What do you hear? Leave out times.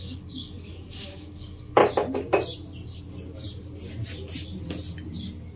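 Small birds chirping repeatedly over a steady low hum.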